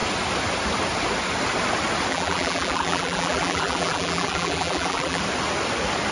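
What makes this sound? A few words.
stream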